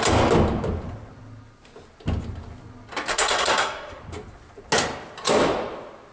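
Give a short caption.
Corbin Russwin ED5000S panic-bar exit device being worked by hand: the push bar and latch bolt clacking against the metal chassis and strike.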